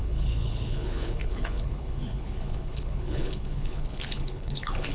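Fingers mixing fried rice into chicken curry gravy on a steel plate: soft wet squishing with small sticky clicks.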